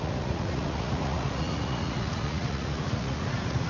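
Steady outdoor background noise: a continuous low rumble with hiss above it, and no distinct event.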